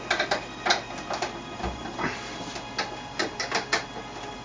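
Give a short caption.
Irregular clicks and light metallic taps as the sheet-metal chassis of a Pioneer CDJ-800 mk2 is handled and screws are turned in with a screwdriver.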